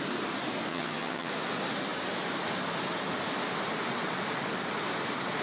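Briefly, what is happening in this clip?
Fast-flowing flash-flood water rushing down a street in a torrent: a steady, even rush of water.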